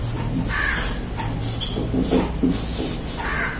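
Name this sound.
crow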